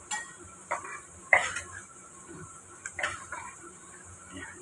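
A utensil stirring and clinking against a small bowl as raw eggs are beaten, in a few separate knocks and scrapes.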